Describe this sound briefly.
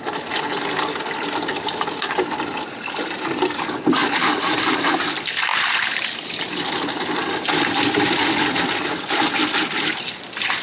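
Water pouring and trickling.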